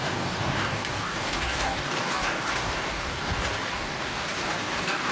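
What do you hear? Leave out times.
Steady rain falling.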